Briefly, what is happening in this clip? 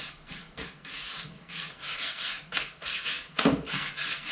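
A cloth rag wiping wet stain off a cedar box in quick, repeated rubbing strokes, with a few louder thumps scattered through.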